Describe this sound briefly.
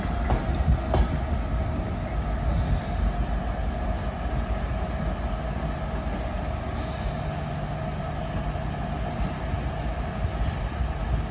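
Mark 4 passenger coaches rolling slowly past and away, wheels clicking over rail joints and points with a low rumble and a steady thin wheel squeal.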